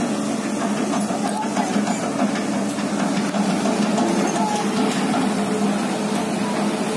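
Boat engine running steadily with a low hum, under a constant hiss of wind and water.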